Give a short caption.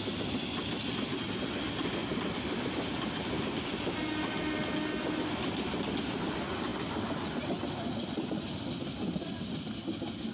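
Diesel-hauled passenger train passing close by.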